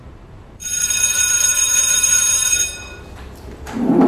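Electric school bell ringing for about two seconds, starting about a second in and cutting off abruptly.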